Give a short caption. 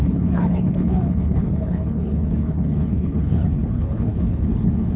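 Steady engine and road rumble of a moving vehicle, heard from inside the cabin.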